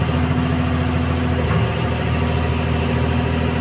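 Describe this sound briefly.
Hyundai Robex 300LC excavator's diesel engine running steadily under load.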